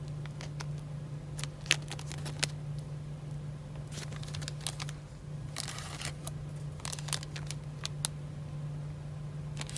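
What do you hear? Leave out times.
Small clear plastic zip-lock bags crinkling and rustling as they are handled, with scattered light clicks and ticks throughout, over a steady low hum.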